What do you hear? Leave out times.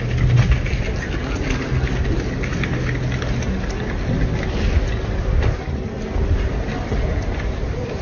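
Outdoor street ambience in a paved town square.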